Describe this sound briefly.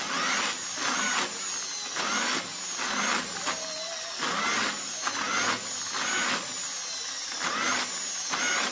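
Electric drill boring hole after hole in a sheet-metal amplifier case panel.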